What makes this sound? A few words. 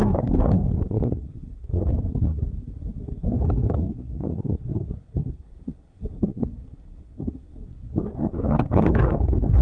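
wind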